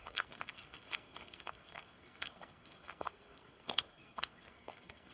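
A dog chewing and licking up a soft piece of sweet-potato honey cake: irregular wet mouth clicks and smacks, with two louder clicks about two-thirds of the way through.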